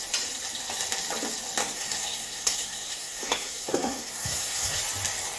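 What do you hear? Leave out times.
Chopped garlic and green chillies sizzling in hot mustard oil in a stainless steel pot as a tadka, with a steady hiss and a spoon clicking against the pot several times.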